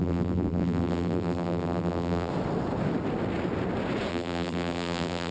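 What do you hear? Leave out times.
Heavy wind noise on the microphone of a Honda ST1100 Pan European motorcycle riding at speed.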